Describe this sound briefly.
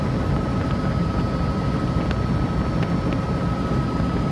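Helicopter in flight heard from inside the cabin.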